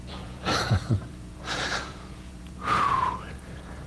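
A man's breathing in a pause of speech: a few soft breaths and a short sigh-like exhale with a faint falling whistle about three seconds in.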